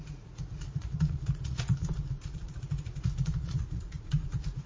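Typing on a computer keyboard: a quick, uneven run of keystrokes that starts about half a second in and stops shortly before the end.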